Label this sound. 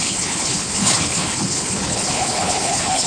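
faucet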